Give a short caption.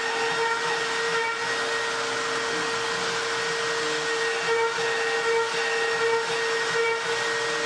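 Makita trim router, serving as the spindle of an X-Shaper Plus CNC router, running steadily at high speed with a whine over a hiss as it cuts insert holes into an MDF spoil board.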